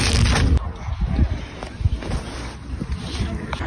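A man's voice for about the first second, then faint low background noise with a few soft ticks and rustles.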